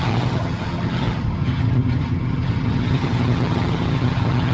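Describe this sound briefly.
Can-Am Maverick X3 side-by-side's turbocharged three-cylinder engine running at steady throttle.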